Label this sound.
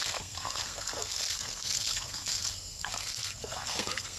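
fishing net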